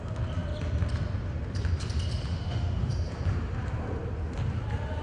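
Ambience of a crowd in a large hall: a steady low rumble under faint voices, with scattered short high squeaks and chirps.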